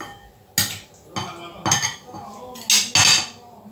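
Metal serving spoon clinking and scraping against ceramic bowls while food is dished out, a few separate knocks with the loudest pair of clatters near the end.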